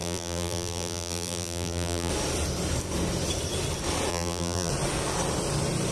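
Gas blowtorch flame running with a steady rushing hiss and a low hum underneath.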